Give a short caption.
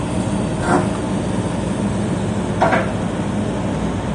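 Hitachi ZX140W-5B wheeled excavator's diesel engine running steadily.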